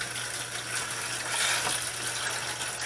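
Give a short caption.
Kitchen tap running steadily into a stainless steel sink.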